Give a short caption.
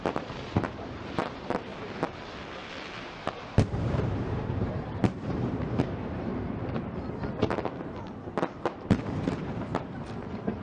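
Fireworks shells bursting in quick, irregular succession: sharp bangs over a continuous crackle.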